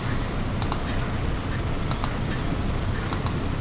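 A few faint clicks of a computer mouse button, spaced irregularly, as objects are shift-selected one at a time, over a low steady hiss.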